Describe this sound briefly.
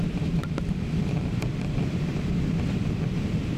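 Steady cabin noise inside a Boeing 787-8 in flight after takeoff: a loud, even rumble of engines and rushing air, heaviest low down, with a faint steady whine above it.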